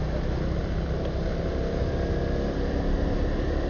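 Motor scooter's engine running steadily while riding along a street, with steady road and wind noise heard from a helmet-mounted camera.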